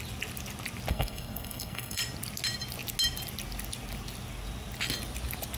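A cat eating chunky wet cat food from a small stainless-steel bowl: faint, scattered chewing clicks, with a couple of short metallic clinks against the bowl about two and three seconds in.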